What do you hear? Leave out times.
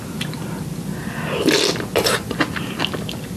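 Close-up eating sounds.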